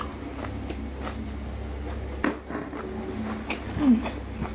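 A person chewing a mouthful of stir-fried small shrimp and rice close to the microphone, with faint small mouth clicks. There is one sharp click about halfway through.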